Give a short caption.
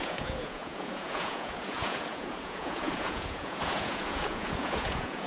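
Shallow muddy water splashing and sloshing as people wade through it.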